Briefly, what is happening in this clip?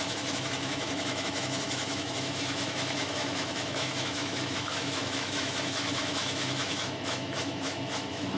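Badger-hair shaving brush working shaving cream into a lather over three days' stubble.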